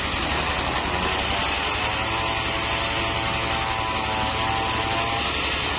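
Single-cylinder diesel engine running steadily, driving a circular saw blade that is ripping a mahogany log, with a wavering whine from the blade that fades about half a second in, comes back, and drops again near the end.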